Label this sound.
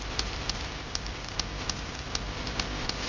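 water pouring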